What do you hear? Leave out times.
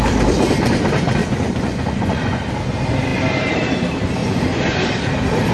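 CSX freight cars rolling past at close range: a steady, loud rumble of steel wheels on the rails, with repeated clatter from the wheels and trucks.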